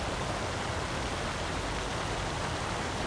in the Park, on the edge of the lake
Zoom H2n MS+XY
Tainan City, Taiwan, 18 February